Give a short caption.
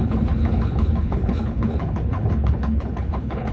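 Running noise of an ET22 electric freight locomotive heard from its cab at low speed: a steady low rumble of wheels on rail and the locomotive's machinery.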